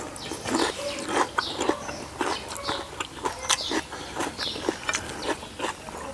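Two people chewing raw cucumber and a pounded mushroom salad, with frequent irregular crisp crunches.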